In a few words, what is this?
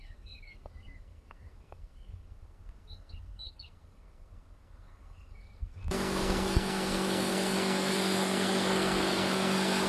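pressure washer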